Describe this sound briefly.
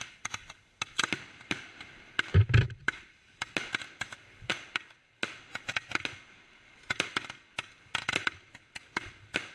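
Fireworks going off at close range: a dense, unbroken run of sharp cracks and pops, with a few heavier booms among them.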